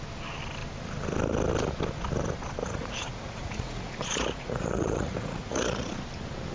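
Domestic cat purring with a steady low hum, with louder scuffing bursts about a second in and again around four to five and a half seconds in as a cat's fur brushes close against the microphone.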